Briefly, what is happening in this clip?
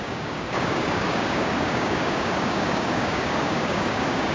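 River water rushing through a rocky gorge below a bridge.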